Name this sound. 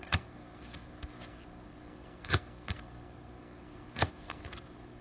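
trading cards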